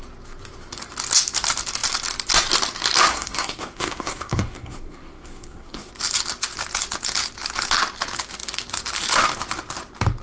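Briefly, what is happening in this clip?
Hockey card pack wrappers being ripped open and crinkled by hand. Sharp rips and crackles come at irregular intervals.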